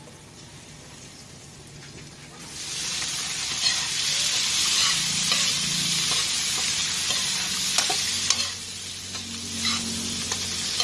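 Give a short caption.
Quail eggs stir-frying in hot oil in a wok: a steady sizzle, with a metal spatula scraping and clicking against the pan.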